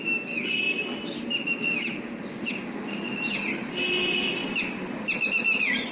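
A bird calling over and over in short, high, chirping phrases that drop in pitch at their ends, over a faint low background noise.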